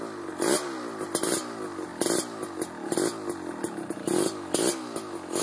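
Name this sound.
dirt bike engine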